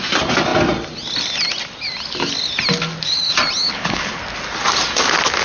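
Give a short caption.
Plastic-gloved hands handling a metal kerosene can and its anti-spill cap: scattered clicks and rustles.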